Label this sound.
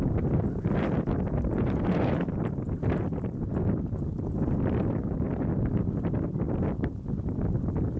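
donkey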